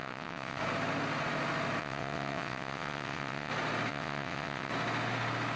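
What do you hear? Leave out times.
Farm tractor's diesel engine running steadily, heard from inside the cab.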